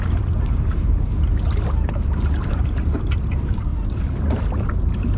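Small fishing boat underway: a loud, steady low rumble of the boat's motor mixed with wind buffeting the microphone, with a few faint clicks.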